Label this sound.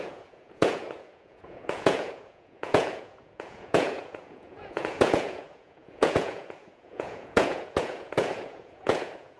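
fireworks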